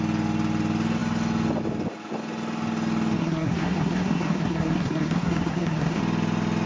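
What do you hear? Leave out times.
Husqvarna riding lawn mower engine running steadily.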